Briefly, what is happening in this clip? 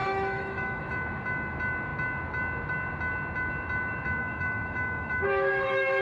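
A grade-crossing bell rings steadily while an approaching Metrolink commuter train's diesel locomotive sounds its horn in the standard crossing pattern: two long blasts, a short one and a final long one. After the last blast the train's running noise grows as it reaches the crossing.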